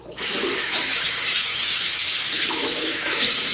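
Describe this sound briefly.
Bathroom sink tap running, with splashing as he rinses off after shaving.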